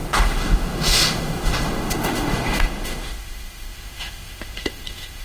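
Footsteps and handling noise with scattered clicks, and one sharp click about two and a half seconds in. After that it goes quieter, with faint rustles and taps as football cleats are handled and pulled on.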